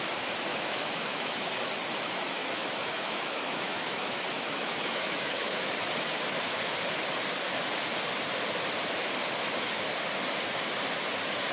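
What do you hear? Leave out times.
Swollen, muddy floodwater rushing past in a steady, even roar.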